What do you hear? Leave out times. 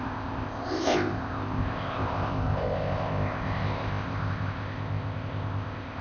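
Car engines running steadily.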